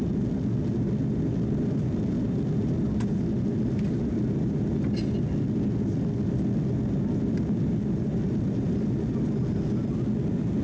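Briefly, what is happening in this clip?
Airbus A330-300 cabin noise in flight: a steady, even roar of the jet engines and airflow heard from inside the passenger cabin by the wing.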